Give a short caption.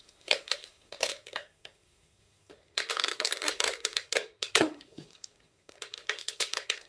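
Support structures being snapped and peeled off a resin 3D print by gloved hands, the thin resin supports softened in warm water: repeated bursts of crackling.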